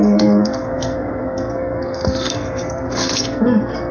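Cooked shrimp being peeled by hand: scattered crackles and sharp clicks of the shell breaking and coming away, with wet squishing, in the second half. A short hummed voice sound about a second long comes near the start.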